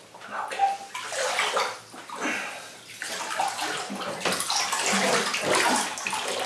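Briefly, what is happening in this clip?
Bathwater sloshing and splashing in scattered bursts as a person in soaked clothes moves and rises in a full tub.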